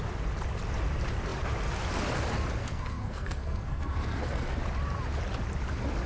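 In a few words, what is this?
waves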